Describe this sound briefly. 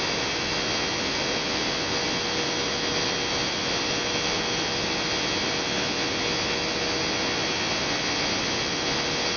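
Steady factory machinery noise: a constant hiss with a few steady hum tones under it.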